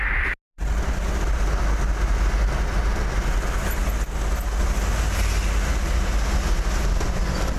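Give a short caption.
Steady engine and road noise heard from inside a truck cab driving along a highway, with a strong low rumble.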